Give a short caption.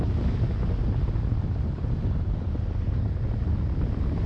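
Loud, steady wind buffeting on the microphone: a continuous low rumbling rush.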